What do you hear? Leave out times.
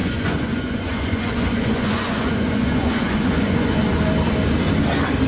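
Container wagons of a freight train rolling past close by: a steady, loud rumble of steel wheels on the rails, with occasional clacks as wheelsets cross the rail joints.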